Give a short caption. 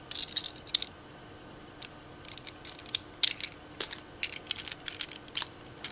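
Small plastic toy cars and a sticker sheet handled by hand: a run of light plastic clicks, taps and rustles.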